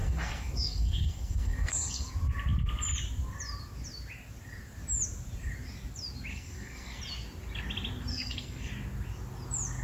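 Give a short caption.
Wild birds chirping repeatedly, many short high chirps.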